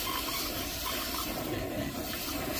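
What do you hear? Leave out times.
Flexzilla air blow gun blowing compressed air through a pair of aftermarket catalytic converters, a steady hiss of air rushing through them to clear out the honeycomb.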